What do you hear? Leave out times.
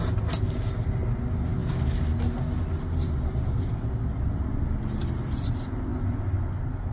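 Steady low background rumble, with a few faint clicks from a folding knife and gloved hands handling it.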